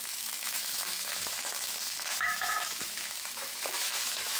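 Egg fried rice with prawns sizzling in a hot stainless steel pan while a wooden spatula stirs and scrapes through it. A brief, thin tone sounds about halfway through.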